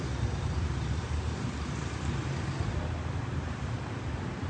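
Steady low rumble with a faint even hiss, with no distinct events.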